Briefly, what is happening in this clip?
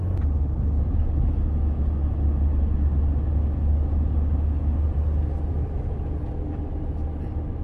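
Steady low road and engine rumble heard inside a moving car's cabin.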